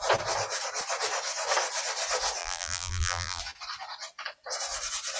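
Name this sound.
drawing on paper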